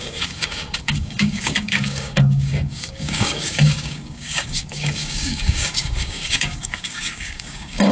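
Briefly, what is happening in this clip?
Handling noise as gloved hands twist a spin-on transmission filter loose: scattered rubbing and clicks.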